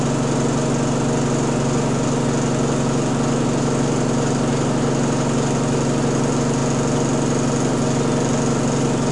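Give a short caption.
Diesel engine of the GAL SE62 single-deck bus heard from inside the saloon, a steady droning moan while the bus drives.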